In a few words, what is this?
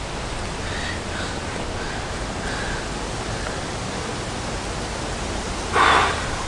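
ambience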